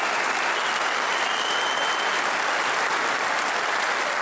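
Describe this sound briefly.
Audience applauding steadily and at length.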